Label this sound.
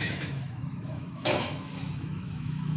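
metal clanking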